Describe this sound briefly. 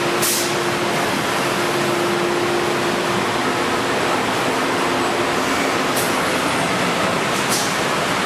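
HOMAG CNC woodworking machining center running.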